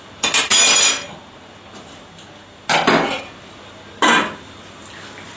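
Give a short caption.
Kitchenware being handled: four short bouts of clinks and knocks from pots, dishes and cutlery.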